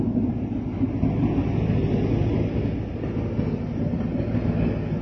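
Caterpillar D6R bulldozer's diesel engine running, a steady low rumble that eases slightly toward the end. A brief high chirp sounds just after the start.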